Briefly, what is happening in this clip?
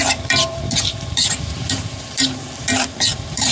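Metal spatula scraping and clinking against a steel wok in quick repeated strokes, stir-frying a wet mixture of watermeal and ground pork, with a steady sizzle underneath.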